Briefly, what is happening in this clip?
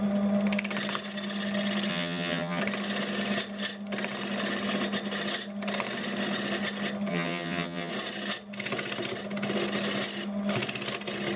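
Burt wood lathe spinning a large log while a gouge cuts into it. There is a steady hum, a dense rush of cutting noise, and frequent irregular knocks as the tool meets the turning wood.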